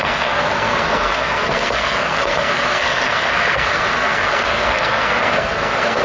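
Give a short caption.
Pork belly, squid and onion in a doenjang sauce sizzling and bubbling steadily in a wok over high heat while being stirred with a silicone spoon.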